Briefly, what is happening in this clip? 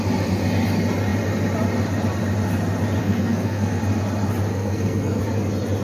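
Khoya-making machine running: its motor-driven stirrer turning in a stainless steel pan of steaming milk, a loud, steady, even hum.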